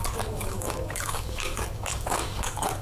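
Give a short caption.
A person eating spicy prawns by hand close to the microphone: steady chewing, crunching and wet biting and sucking.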